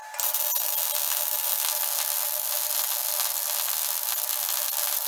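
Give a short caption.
Arc welding on steel plate.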